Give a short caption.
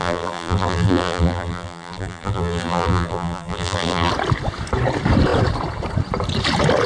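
Kayak paddle strokes: the double-bladed paddle dipping and pulling through calm water.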